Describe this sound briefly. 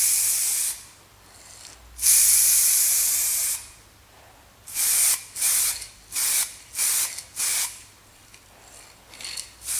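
Spray.Bike Frame Builders metal primer aerosol can hissing in a series of sprays. Two short puffs come first.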